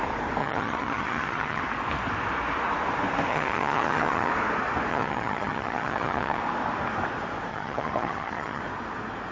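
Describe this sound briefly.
Road traffic noise outdoors.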